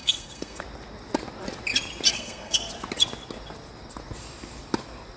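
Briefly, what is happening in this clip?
Tennis balls struck by rackets and bouncing on the court during a doubles rally.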